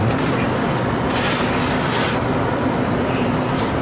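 Steady outdoor background noise with a faint low hum, and a brief soft hiss about one and a half seconds in.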